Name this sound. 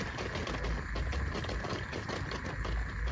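grass rustling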